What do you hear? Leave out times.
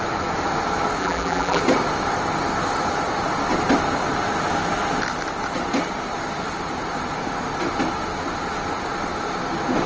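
Rear passenger coach of a locomotive-hauled Mugunghwa train running on jointed track, heard from inside the coach: a steady running rumble and hum.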